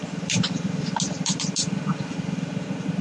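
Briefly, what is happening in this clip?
Marker pen on a small whiteboard.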